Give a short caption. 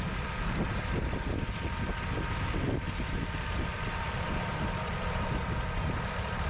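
Kubota B7001D's 0.8-litre three-cylinder diesel running steadily under load while pulling a single-furrow plough through the ground, with a steady high whine. A few brief knocks are heard along the way.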